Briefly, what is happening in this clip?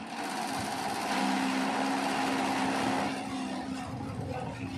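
Chaff cutter (kutti machine) chopping bamboo sticks fed into it as a power test: a steady machine hum under dense crunching and cracking of the cut bamboo.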